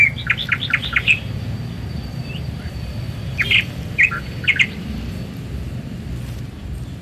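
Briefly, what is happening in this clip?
Small birds chirping in repeated bouts of quick, high notes.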